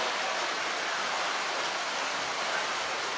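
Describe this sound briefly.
Steady rush of water pouring into a pool, an even splashing flow with no pauses.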